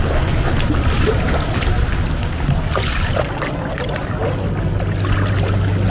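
Kayak paddling on a canal: water sloshing and dripping around the paddle and hull, with scattered small splashes and clicks. A steady low hum joins about two-thirds of the way through.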